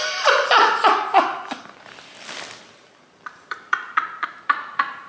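A man and a woman laughing hard: a loud burst of laughter at the start, then short laughing pulses that fade to quieter, breathy laughter in the middle and pick up again as quick short bursts in the second half.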